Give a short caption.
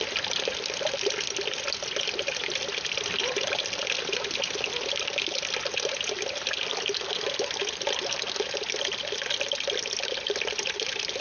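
Water trickling and splashing steadily at an artificial drinking pool, a continuous patter of small drips and splashes.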